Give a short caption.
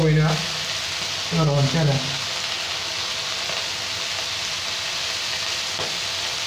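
Chicken pieces frying in hot oil in a steel kadai, a steady sizzle.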